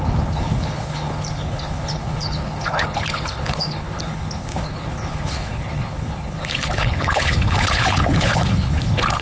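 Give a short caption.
A hooked golden tench splashing and thrashing at the surface as it is played in on a float rod.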